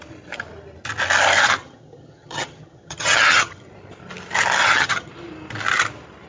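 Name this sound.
trowel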